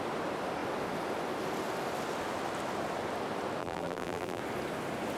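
Steady underwater ambient water noise picked up by a camera below the surface: an even rushing hiss with no distinct events, and a couple of faint clicks near the end.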